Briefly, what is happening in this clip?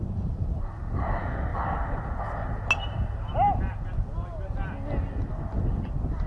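Spectators' and players' voices and calls over a steady low rumble.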